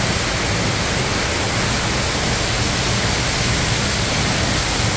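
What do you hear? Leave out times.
Steady rushing noise with a faint low hum underneath, unchanging throughout.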